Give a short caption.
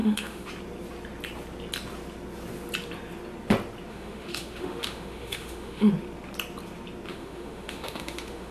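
Close-up chewing and wet mouth sounds of a person eating gravy-covered fries: a run of small clicks and smacks, with a few brief voice sounds in between.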